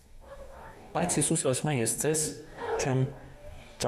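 A man's voice speaking, preceded about half a second in by a faint, short, high call that falls in pitch.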